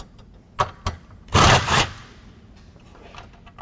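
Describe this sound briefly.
Cordless drill-driver backing screws out of a plastic grille frame bar.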